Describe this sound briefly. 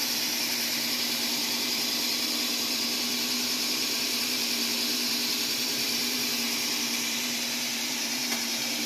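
Passi PLM-003 electric reel lawn mower running steadily, its motor giving a constant hum over the whirr of the spinning cutting cylinder as it mows grass.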